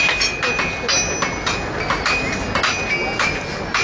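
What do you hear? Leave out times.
Blacksmiths' hammers striking metal on anvils.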